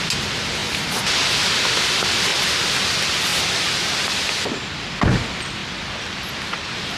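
A pickup truck's door shut with one heavy thump about halfway through, after a steady hiss with a few light clicks.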